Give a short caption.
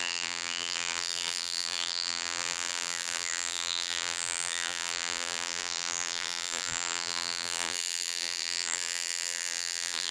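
Woodland birds chirping and singing over a steady rushing noise from the nearby waterfall.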